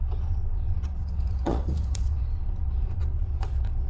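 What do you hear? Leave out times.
Small plastic clicks and taps from handling an instrument cluster's plastic housing as its retaining clips are pressed and pried.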